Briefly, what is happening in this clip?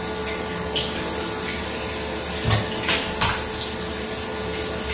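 Water running steadily from a bathroom basin tap into the sink, splashing over hands that rinse the plug stopper, with a few brief light clicks.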